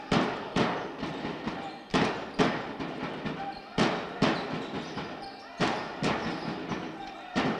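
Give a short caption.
Basketball bouncing repeatedly on a wooden sports-hall court during play.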